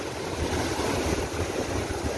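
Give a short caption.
Rough sea surf washing against the edge of a concrete boardwalk: a steady rush of water, with wind gusting on the microphone.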